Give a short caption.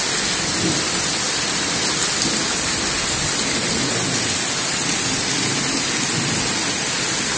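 Heavy rain pouring steadily, an even hiss, with a few sharp louder drops.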